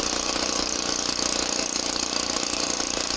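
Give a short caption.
Predator 6.5 hp 212cc single-cylinder four-stroke engine on a motorized bicycle, running steadily under load while the bike is ridden.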